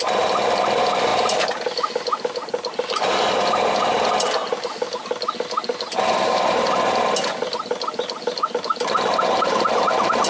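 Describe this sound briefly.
Model oscillating engine of Muncaster design running, its cylinder giving a rapid, even puffing exhaust over a hiss.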